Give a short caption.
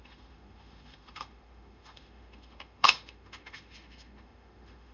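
Sharp hard-plastic clicks and knocks as a drone flight battery and its plastic charging hub are handled. The clicks come one at a time.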